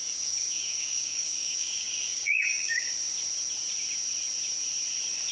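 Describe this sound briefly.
A steady high insect drone with scattered bird chirps in the bush.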